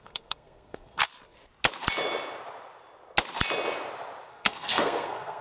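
Metallic clicks and a clack as an AR-15 pistol's side charging handle is worked to clear a jam. Then three shots about a second and a half apart, each followed a moment later by the ringing clang of a steel target being hit.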